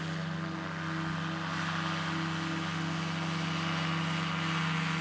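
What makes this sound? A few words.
gyroplane engine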